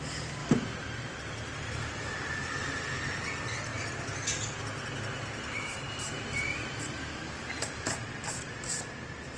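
Graphite pencil scratching on paper in short hatching strokes, with a single knock under a second in, over a steady low hum.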